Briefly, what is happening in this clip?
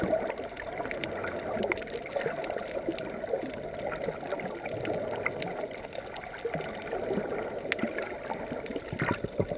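Muffled underwater sound from a camera held below the surface: water sloshing and gurgling around it.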